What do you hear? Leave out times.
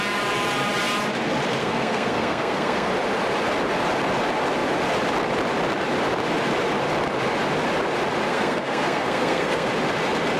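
A train running with a steady rolling noise of wheels on rails.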